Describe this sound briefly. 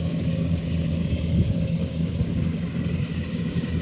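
Kubota combine harvester's diesel engine running steadily under load as it cuts rice, growing fainter as the machine moves away.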